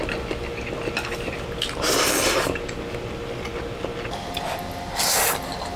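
A person slurping instant ramen noodles off a plate: two long slurps, one about one and a half seconds in and another near the end, with faint clicks of chopsticks against the plate and some chewing between.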